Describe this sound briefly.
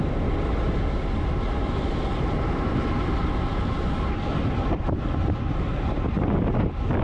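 Wind buffeting the camera microphone on a fast road-bike descent at about 55 km/h: a steady, loud rushing roar.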